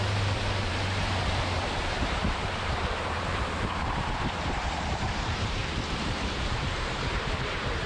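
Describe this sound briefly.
A boat's engine running at speed, a steady low hum under a loud rush of wind on the microphone and water against the hull.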